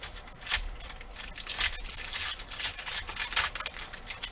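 Foil trading-card pack wrapper being torn open and crinkled by hand: irregular scratchy crackles and short rips, the strongest about three-quarters of a second in and around two and a half seconds.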